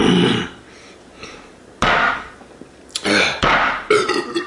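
A man belches loudly at the very start, for about two-thirds of a second, from the gas of a 2-liter bottle of carbonated soda he has been drinking. A sudden sound comes about one and a half seconds in, and short mumbled vocal sounds fill the last two seconds.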